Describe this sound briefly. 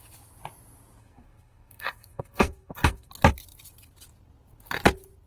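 A copper-wound electric motor from a hedge trimmer being taken apart with hand tools: scattered sharp metal clicks and knocks, a dozen or so, with a few short scraping noises in between.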